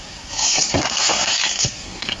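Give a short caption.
A coloured page in a punched plastic sheet protector being turned over.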